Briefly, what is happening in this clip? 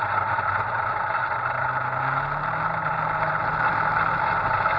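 Off-road vehicle's engine running as it drives across loose sand, its pitch rising and falling several times with the throttle, over a steady rush of wind and driving noise.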